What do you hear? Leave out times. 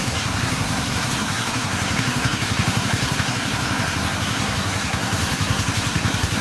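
Two-wheel hand tractor's engine running steadily as the tractor drives through wet paddy mud, with a fast, even beat and no change in speed.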